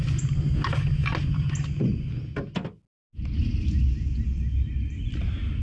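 A wooden boat paddle being handled, knocking lightly against the jon boat several times over a steady low hum. The sound cuts out completely for a moment about three seconds in, then steady outdoor background resumes.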